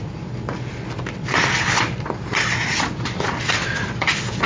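A folding knife's blade drawn into a sheet of paper in a series of short, irregular strokes starting about one and a half seconds in, the paper rasping and crinkling as the edge catches. The knife is not very sharp.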